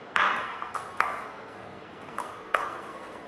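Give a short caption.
Repeated sharp clinks and knocks on a porcelain mixing dish as moist soil is mixed in it with a spatula and by hand.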